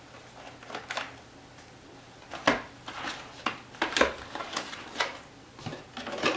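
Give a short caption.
Cardboard boxes and plastic packaging for computer case fans being opened and handled: irregular rustling, clicks and knocks of hard small parts.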